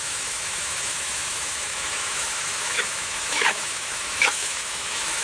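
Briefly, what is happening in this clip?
Red ant eggs, sliced mushrooms and chilies sizzling in oil in a metal wok, a steady hiss, while a metal ladle stirs them, scraping and clinking against the wok a few times.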